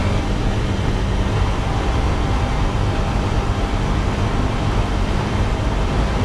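Race car's engine running at steady revs, with road and wind noise, heard from inside the cabin.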